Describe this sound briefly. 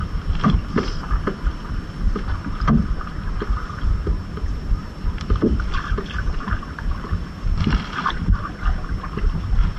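Canoe being paddled.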